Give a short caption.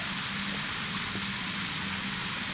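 Water gushing from the gates of a scale-model barrage and churning into the basin, a steady rushing splash with a constant low hum beneath it.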